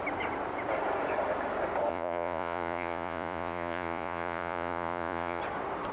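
Birds calling faintly over steady background noise, with a short run of louder calls about two seconds in.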